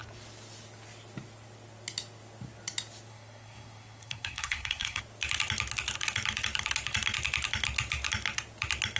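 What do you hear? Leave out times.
Typing on a Portal65 mechanical keyboard fitted with stock Cheesecake switches (POK housings, LY stems, dual-stage spring, factory-lubed), an FR4 plate, O-ring mount, no foam and PBT dye-sub keycaps.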